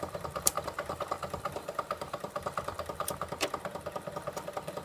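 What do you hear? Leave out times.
Wilesco D15 toy steam engine running steadily with a fast, even beat as it drives a tin toy ferris wheel through its drive. A few sharp clicks stand out above the running.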